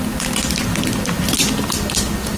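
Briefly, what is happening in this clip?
The foil-lined wrapper of a Nestlé Munch chocolate bar crinkling as it is slowly peeled open by hand, in scattered small crackles and clicks.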